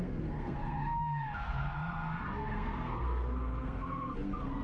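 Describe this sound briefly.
Holden VS Commodore's standard V6 running at high revs through a drift run, heard from inside the cabin, with tyres squealing.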